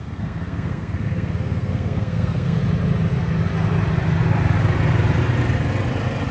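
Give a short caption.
A motor vehicle passing by.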